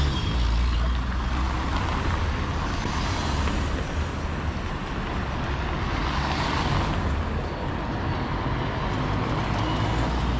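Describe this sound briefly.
City street traffic: motor vehicles running and passing close by, with a steady low engine rumble and several swells of louder noise as they go past.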